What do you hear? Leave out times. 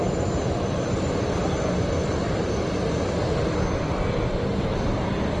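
Jet noise from the Boeing 777-9's twin GE9X turbofan engines as it flies a display pass.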